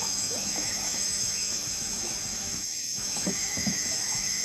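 Crickets and other night insects chirring steadily in a high, continuous drone.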